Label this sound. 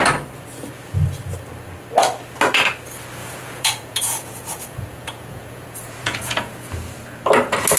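kitchen cooking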